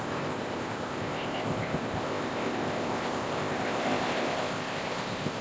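Ocean surf washing up a sandy beach, swelling to its loudest a little past the middle and easing off near the end.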